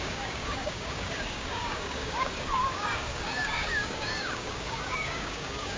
La Villette, Paris, France - Kids playing in the Fountain
Fontaine place de la Rotonde de la Villette, Paris, (Jaurès)
Kids playing in the fountain on a hot summer day.